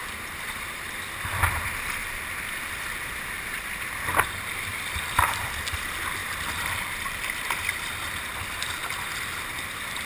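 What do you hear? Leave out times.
Swell water lapping and sloshing against a kayak and nearby rocks.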